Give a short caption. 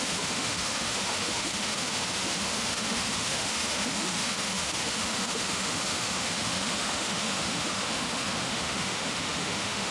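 Steady rush of water pouring at a water mill's overshot bucket wheel.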